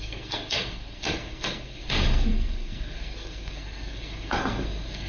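A kitchen door being handled and swung: a few light clicks and knocks, then one heavier bang a little over one and a half seconds in, and one more click near the end.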